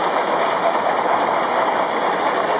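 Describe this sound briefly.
Stanier 8F 2-8-0 steam locomotive 48151 running at speed, heard from a vehicle pacing it as a steady rushing noise with no distinct exhaust beat, mixed with wind and road noise.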